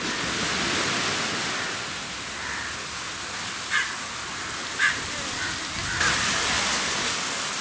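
Steady wash of sea surf on a sandy beach, with a few short bird calls scattered through it.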